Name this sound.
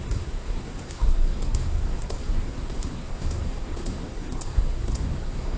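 clicking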